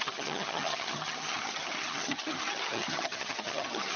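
Water and live pangasius fish pouring from a plastic drum into a large metal tray: a steady rush of pouring and splashing, with a few sharper knocks near the end.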